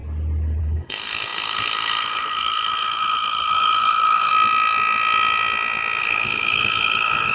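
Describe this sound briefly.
Pneumatic engraving handpiece running, a steady high buzz with several held pitches as its graver cuts a line into a metal plate.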